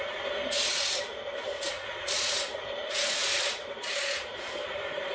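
Toy RC excavator digging in sand: its small electric motors whine steadily while the bucket scrapes and scoops, giving several short hissing bursts of sliding sand about a half to four seconds in.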